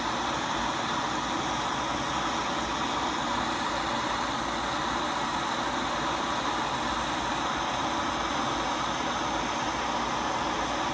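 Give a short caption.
Propane torch flame burning steadily as it heats a copper bus-bar soldering tip.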